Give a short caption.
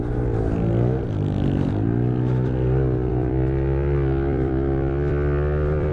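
Pit bike engine revving hard under race load.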